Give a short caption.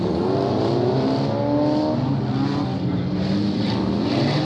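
Several demolition-derby car engines running and revving at once, their pitch rising and falling continuously as the cars accelerate and brake, with sharp knocks now and then.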